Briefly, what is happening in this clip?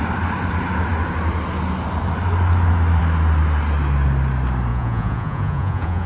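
Street traffic noise.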